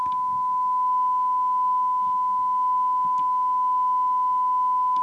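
Steady 1 kHz test tone from the Audioline PT340 CB radio's speaker: the demodulated tone of an S9 signal from the signal generator, heard while the detector coil L19 is tuned for maximum audio. A few faint ticks from the trimming tool sit under the tone.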